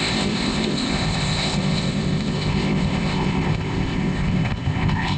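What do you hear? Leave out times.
Suzuki GSX-R1000's inline-four engine heard onboard at speed under heavy wind rush.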